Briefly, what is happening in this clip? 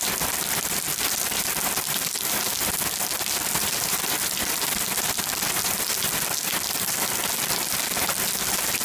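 Steady rain falling, with many sharp drop hits close by.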